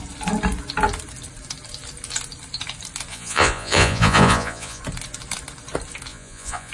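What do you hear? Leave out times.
Hot oil crackling and sizzling in a nonstick frying pan, with a nylon spatula scraping and tapping the pan as leftover bits of fried egg are pushed around.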